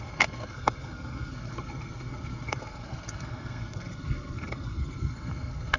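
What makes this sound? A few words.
screwdriver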